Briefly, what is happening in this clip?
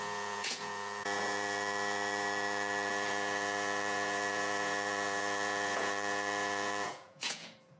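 Pneumatic nail gun firing brads into wooden chair parts.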